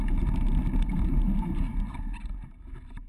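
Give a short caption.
Wind rushing over the action camera's microphone and mountain bike tyres rolling on a dry dirt trail, with knocks and rattles from the bike over bumps.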